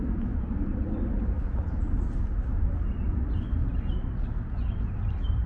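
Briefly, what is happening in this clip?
A small bird gives short, high chirps again and again over a steady low rumble.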